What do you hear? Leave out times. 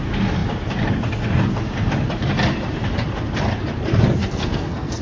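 Metro escalator running: a steady low rumble from its machinery, with irregular clacks and rattles from the moving steps.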